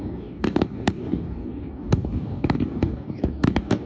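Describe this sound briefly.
Aerial firework shells bursting in a display: clusters of loud sharp bangs and crackles in quick succession, with a low rumbling echo between them.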